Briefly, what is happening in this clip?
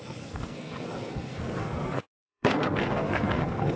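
Storm wind buffeting the microphone over rough, churning harbour water slapping against boats and jetty.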